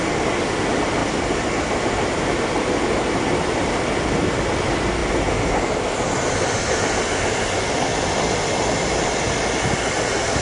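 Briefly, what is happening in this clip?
Diesel snowplow locomotive running through deep snow on the track, its engine and the rush of thrown snow blended into one steady rumble. It swells as it passes close.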